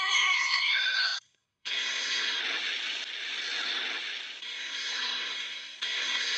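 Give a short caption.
Three short sounds in turn, with brief silent cuts between them.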